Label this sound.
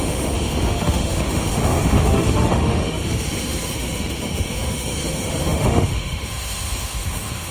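zip line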